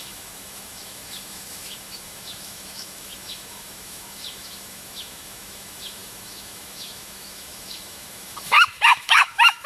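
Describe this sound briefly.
Border terrier barking: a quick run of about seven high, sharp barks.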